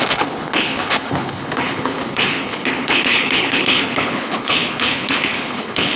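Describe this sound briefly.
Chalk writing on a chalkboard.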